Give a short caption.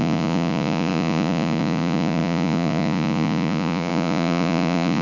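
Roll-off truck's diesel engine running steadily to power the hydraulic hoist while a loaded roll-off dumpster is pulled up the tilted bed and the bed is lowered. A held whine sits over the engine.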